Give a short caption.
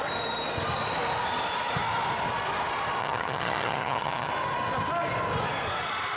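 Busy gymnasium din at a volleyball tournament: volleyballs thudding on hands and the hardwood floor, mixed with many overlapping voices of players and spectators and short high squeaks now and then, all echoing in the large hall.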